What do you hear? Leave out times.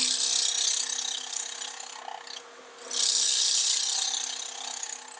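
A bowl gouge cutting a spinning wood block on a lathe, facing off its sawn side.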